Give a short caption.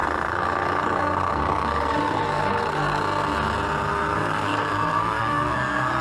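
Paramotor engine running at high power during a foot-launched take-off run.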